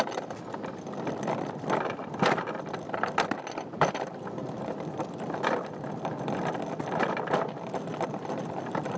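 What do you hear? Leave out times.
Wheeled cart rolling along on its casters: a steady rolling noise with many small knocks and clicks from the wheels and frame.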